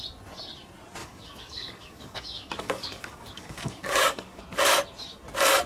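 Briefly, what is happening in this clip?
A stopped chainsaw's bar and chain being worked on by hand: scattered metal clicks and scrapes.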